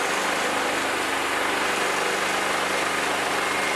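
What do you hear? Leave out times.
Portable bandsaw sawmill's small gas engine running steadily as the band blade cuts along a Douglas fir log.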